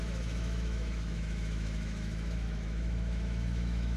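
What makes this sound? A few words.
car engine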